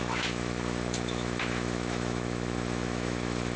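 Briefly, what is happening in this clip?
Steady low electrical hum with a buzzy edge, unchanging throughout.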